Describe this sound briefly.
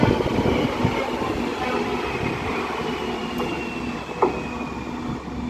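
A train running on the rails: wheel and running noise with a steady hum and a slowly falling whine.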